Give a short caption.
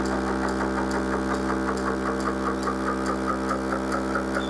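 Miniature car-audio speaker system playing the bass section of a sound-test track: one steady low tone with a buzzing edge and a fast flutter in the treble, held without a break.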